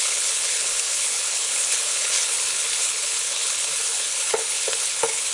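Crumbled turkey Italian sausage sizzling steadily as it browns in oil in an enameled Dutch oven, stirred and scraped with a wooden spatula. Three short sharp clicks near the end.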